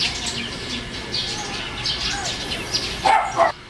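Small birds chirping in quick, repeated short notes, with two short, loud calls from an animal or person a little after three seconds in.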